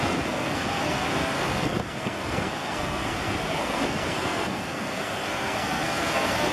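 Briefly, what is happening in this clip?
Whitewater river rapids rushing: a steady, even noise of fast water.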